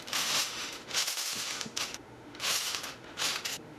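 Small balls rattling and clattering in a container as one is drawn out by hand, in four short bouts of rummaging.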